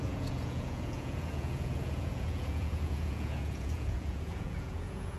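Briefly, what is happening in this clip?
Street traffic noise: a steady low rumble of passing vehicles.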